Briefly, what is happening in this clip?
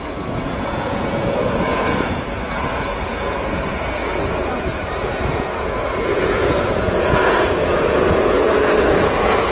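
Boeing 737 jet engines at takeoff power on the runway.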